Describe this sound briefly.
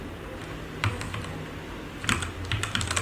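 Typing on a computer keyboard.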